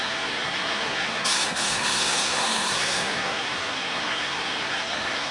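A steady rushing background noise. About a second in, two or three short spurts run into one loud hiss that lasts nearly two seconds, like air or spray being released.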